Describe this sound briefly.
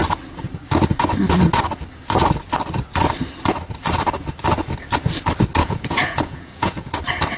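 Cleaver chopping green chillies on a wooden cutting board.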